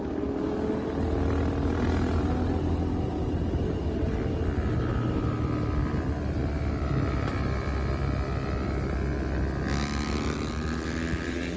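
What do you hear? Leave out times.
Small motorcycle engines running at road speed as the bike is ridden, the engine pitch rising and falling with the throttle, over a steady rush of wind and road noise.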